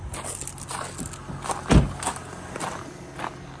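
Footsteps crunching on gravel as a person walks around a parked car, with one louder, deeper thump about two seconds in.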